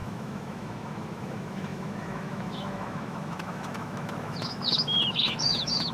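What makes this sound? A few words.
bird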